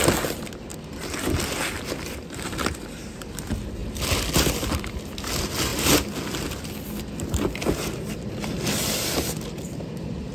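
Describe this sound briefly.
Black plastic courier mailer bag crinkling and rustling in irregular bursts as hands tear it open and pull it away from a cardboard shoe box.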